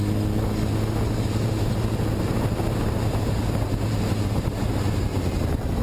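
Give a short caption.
A Honda CBR954RR's inline-four engine idles at a standstill.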